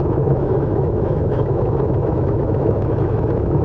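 Steady tyre and wind rumble of a bicycle rolling on asphalt, picked up by a bike-mounted camera, with a few faint ticks and one sharper click near the end.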